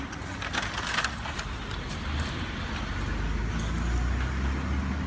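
A motor vehicle's engine running, louder in the second half, with a short scuffing noise about a second in.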